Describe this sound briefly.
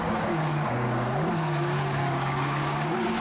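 Drift car engines revving up and down.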